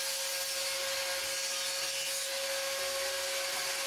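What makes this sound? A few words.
table saw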